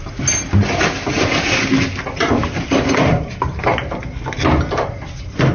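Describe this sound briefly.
Irregular clicks, knocks and light clatter of gloved hands working at the ignition leads and distributor on a classic Mini's Austin A-series engine.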